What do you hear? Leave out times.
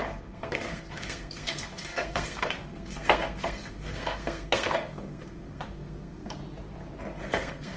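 Citrus halves being pressed and twisted by hand on a plastic manual citrus juicer: irregular scrapes and squeaks of rind against the ribbed reamer, with small knocks of the plastic.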